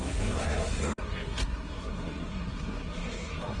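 Steady low rumble of an airliner cabin's background noise, with one sharp knock about one and a half seconds in.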